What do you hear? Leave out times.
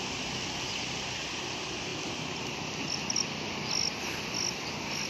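Steady rushing noise of floodwater across flooded paddy fields.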